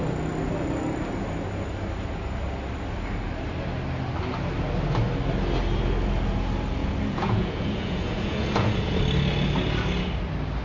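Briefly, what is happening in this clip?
Steady hum of street traffic, with a few sharp clinks of a steel ladle and spoon against metal serving bowls.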